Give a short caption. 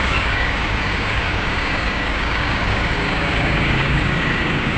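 Steady background noise with a low hum, holding an even level throughout.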